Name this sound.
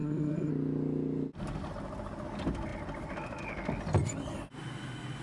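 car engine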